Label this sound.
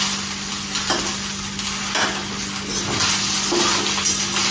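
stirring pan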